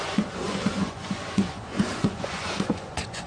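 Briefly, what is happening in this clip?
Handling noise.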